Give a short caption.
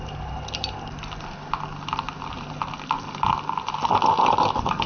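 Stovetop espresso maker (moka pot) brewing, coffee running from its spout into an enamel mug with a faint steady whine and scattered ticks.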